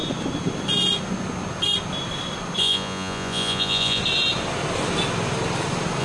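Street traffic, a low steady rumble, with short high-pitched chirping sounds roughly once a second.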